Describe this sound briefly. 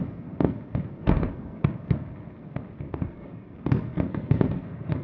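Aerial fireworks display.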